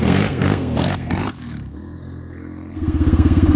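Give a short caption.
Yamaha Raptor 700R quad's single-cylinder engine revving in a few throttle blips that rise and fall.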